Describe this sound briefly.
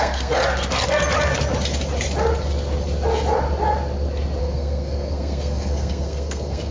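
Dogs at play.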